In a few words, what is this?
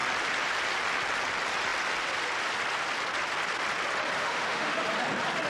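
audience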